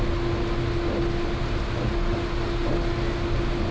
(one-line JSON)
{"title": "Taipei Main Station, Taiwan - in the station platform", "date": "2017-03-01 06:45:00", "description": "in the station platform, The train travels", "latitude": "25.05", "longitude": "121.52", "altitude": "19", "timezone": "Asia/Taipei"}